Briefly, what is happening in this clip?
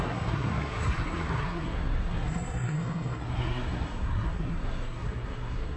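Heavy recovery truck's diesel engine running steadily under load while towing a loaded dustcart, with a deep hum and road noise.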